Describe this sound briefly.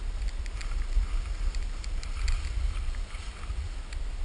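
Wind rumbling and buffeting on an action camera's microphone over the hiss of skis sliding on groomed snow during a downhill run.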